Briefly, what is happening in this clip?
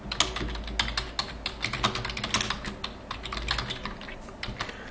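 Typing on a computer keyboard.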